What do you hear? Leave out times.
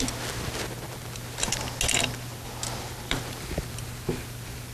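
Torque wrench working the air motor's mounting bolts: scattered sharp metal clicks and taps, a dozen or so at irregular intervals, as the bolts are brought up to 22 foot-pounds.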